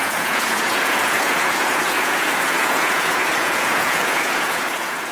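Audience and choir singers applauding, a steady dense clapping that begins to fade near the end.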